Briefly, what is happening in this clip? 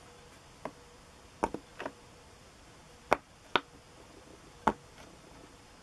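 Silicone pop-it fidget toy bubbles being pressed in one at a time by a finger, each giving a short pop.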